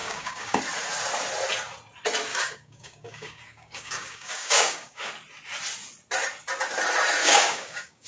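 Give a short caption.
Scraping and rasping of a straight screed bar and hand tools dragged over wet sand-and-cement mortar while levelling a floor, in irregular strokes with short pauses between them.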